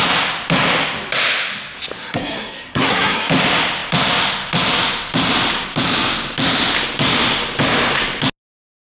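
Repeated hard blows on a high-security front door handle and door, about one every half-second, each with a short ringing decay. There is a brief pause about a second in, and the blows stop abruptly about eight seconds in.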